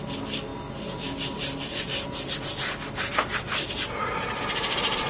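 Paintbrush rubbing oil paint onto canvas in a quick series of short, faint, scratchy strokes, several a second, as grass is flicked in.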